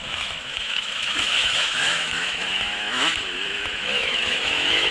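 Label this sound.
dirt bike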